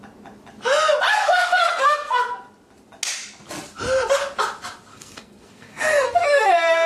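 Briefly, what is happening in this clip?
Two men laughing hard in repeated loud bursts.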